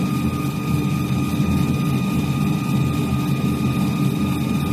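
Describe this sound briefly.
Automatic axe-handle sanding machine running, its motors turning wooden handles against sanding belts. A steady mechanical drone with a constant high whine.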